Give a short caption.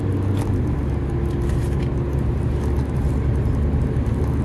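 Car engine and tyre rumble heard from inside the cabin while driving on a paved road.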